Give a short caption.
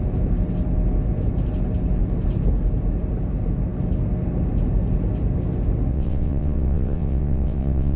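Scania K280IB coach under way, heard from inside the passenger cabin: the Scania DC9 inline five-cylinder diesel engine gives a steady low drone over road rumble.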